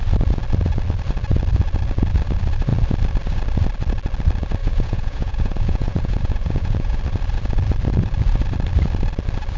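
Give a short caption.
Steady low rumble of water moving over a camera held under the water.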